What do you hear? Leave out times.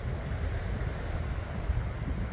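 Sea waves washing onto a pebble beach, with wind rumbling on the microphone.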